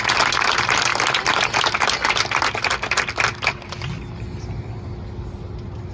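Crowd applause: irregular hand claps dying away about three and a half seconds in, leaving a quiet low hum.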